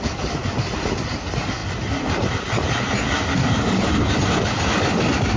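Intermodal container freight wagons rolling past on steel wheels: a continuous rumble with rapid clicking over the rails, growing louder about two and a half seconds in.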